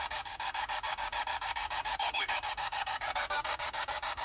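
Spirit box radio sweeping through stations: static chopped into rapid, even bursts, about seven a second, with a brief snatch of a broadcast about two seconds in.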